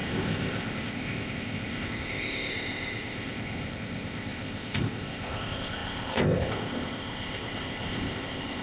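Alarko Aldens condensing combi boiler running after start-up, its fan and burner giving a steady hum. A light click about four and a half seconds in and a sharper knock with a short ring about a second and a half later.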